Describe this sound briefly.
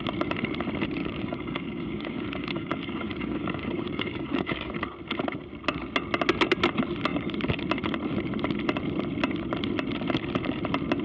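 Mountain bike ridden fast down a dirt singletrack trail, heard through an action camera's microphone.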